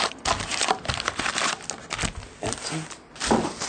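Foil hockey card packs crinkling and a cardboard hobby box rustling as the packs are handled and pulled out, with a louder thump about three and a half seconds in as the stack is set down.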